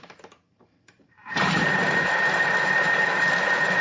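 Thermomix TM5 food processor chopping raw broccoli florets, red pepper, apple and nuts at speed 4. Its blade runs as a loud, steady whir with a high whine over it, starting about one and a half seconds in and stopping abruptly near the end.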